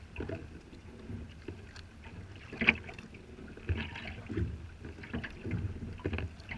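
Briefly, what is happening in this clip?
Sea kayak paddling, heard close from the deck.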